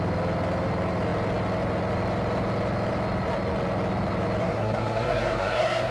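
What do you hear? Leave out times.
Motorcycle engine running under way.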